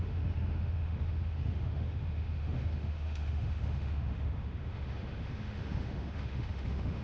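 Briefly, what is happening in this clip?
Motorcycle engine running under way on a loose gravel road, with wind noise on the helmet-camera microphone.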